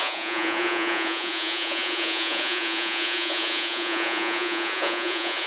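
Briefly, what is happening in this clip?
Steam cleaner running, its wand jetting steam onto a carpet.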